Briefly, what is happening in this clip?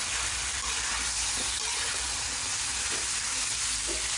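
Stir-frying in a wok: beef and green vegetables sizzling steadily in hot oil, with scattered clicks and scrapes of a metal spatula against the pan.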